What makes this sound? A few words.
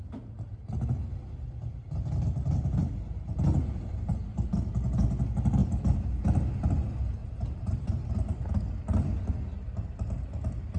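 motorcycle engine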